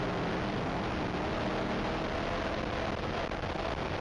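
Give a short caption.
IMCA dirt modified race car's V8 engine heard from inside the car at racing speed, loud and continuous, its pitch rising and falling as the throttle is worked.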